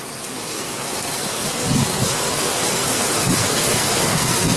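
Steady rain from a thunder shower falling on a taut Sil Argon fabric tarp and the lawn, fading in over the first couple of seconds, with a few low thuds.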